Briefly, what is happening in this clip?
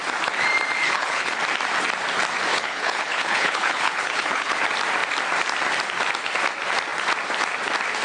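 Studio audience applauding steadily, a dense patter of many hands clapping.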